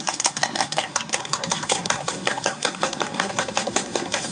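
A metal spoon beating eggs in a steel tumbler for an omelette, clinking fast and evenly at about six strokes a second.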